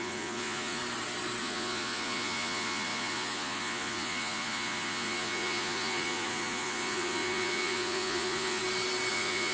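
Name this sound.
electric motor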